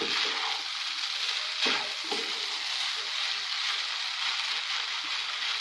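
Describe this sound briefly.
Vermicelli upma sizzling in a nonstick kadai over a high gas flame, with a spatula stirring and scraping through it in irregular strokes against the pan.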